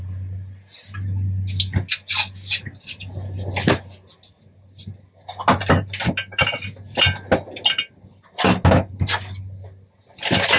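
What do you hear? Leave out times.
Knocks, clicks and clatter of cookware and utensils being handled at a stove.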